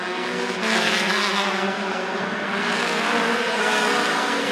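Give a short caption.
A field of short-track stock cars running laps on a small paved oval.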